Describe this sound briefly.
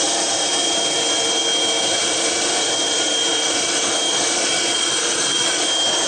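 HoLIFE cordless handheld vacuum cleaner running steadily with a high motor whine, its crevice nozzle sucking up a liquid spill.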